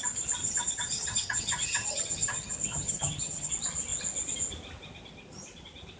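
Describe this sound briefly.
Background birdsong.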